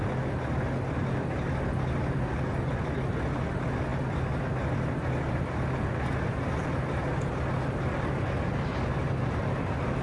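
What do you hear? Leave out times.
Truck engine idling steadily: a low, even hum with no change in speed.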